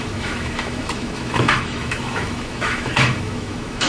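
Strawberry Jell-O Play slime being stretched and squished by hand in plastic bowls: a few soft sticky clicks and squelches, two louder ones about one and a half and three seconds in.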